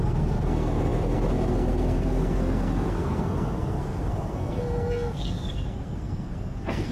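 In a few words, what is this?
vehicle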